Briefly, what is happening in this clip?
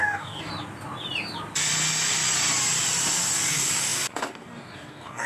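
Claw hammer tapping nails into a wooden picture frame.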